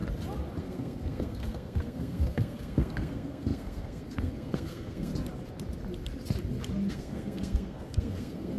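Indistinct murmur of many voices echoing in a large stone church, with scattered footsteps on the stone floor.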